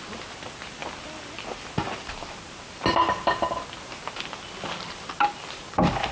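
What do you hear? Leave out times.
Irregular wooden knocks and clacks, a dozen or so spread out with quiet pauses between them, as a piece of wood is handled and set against the top of a log cabin's plank door.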